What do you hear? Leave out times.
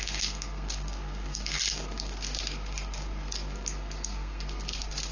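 Scattered small clicks, crackles and rustles of hands handling a wood-and-stainless-steel wristwatch: slipping it off its fabric cushion and fiddling with the metal link bracelet and clasp. A faint steady low hum runs underneath.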